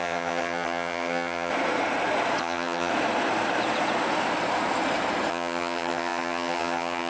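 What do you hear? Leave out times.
Marine diesel engines of a large motor yacht running steadily as it passes close by at low speed.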